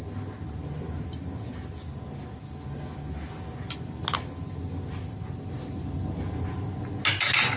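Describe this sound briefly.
A metal spoon clinking against a small glass jar while scooping sauce.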